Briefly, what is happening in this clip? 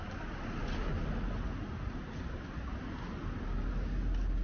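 Street traffic: a car drives past close by.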